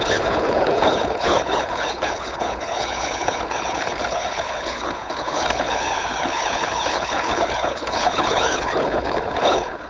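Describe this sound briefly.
Tamiya Lunch Box RC truck's electric motor and gear train whining as it drives over dirt, the pitch rising and falling with the throttle, recorded from a camera on the truck itself.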